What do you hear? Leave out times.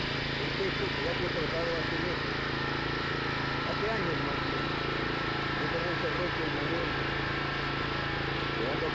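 Pressure washer running steadily, a constant motor drone with a fixed pitch, as its water jet washes down a concrete roof.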